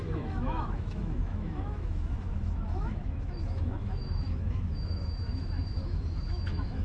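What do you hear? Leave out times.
Steady low rumble inside a moving Roosevelt Island Tramway aerial cabin, with passengers talking quietly in the background.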